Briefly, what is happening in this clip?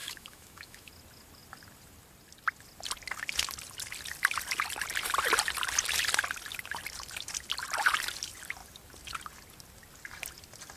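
Fish splashing and wriggling in a shallow muddy pool of water: irregular bursts of sloshing and trickling with sharp little splashes, coming and going in clusters with quieter pauses between.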